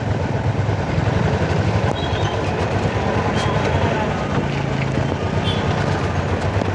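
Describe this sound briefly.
Busy street traffic.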